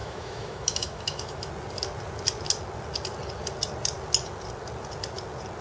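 Light, irregular clicks and taps of small metal parts: an M5 cap screw being turned with a hex key into a rail nut in the slot of an aluminium extrusion rail, with the rails knocking lightly against each other. The builder suspects the rail nut did not grab.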